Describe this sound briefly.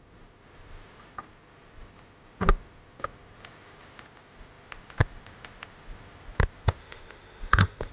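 Close-up handling noise from jigging.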